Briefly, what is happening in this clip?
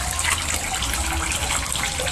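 Water trickling and splashing steadily at a fish pond, with many small splashes and a low rumble underneath.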